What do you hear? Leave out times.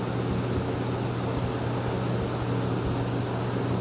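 Steady running noise of a rubber-tyred Mexico City Metro NM-79 train heard from inside the car, a constant low hum under a rushing noise.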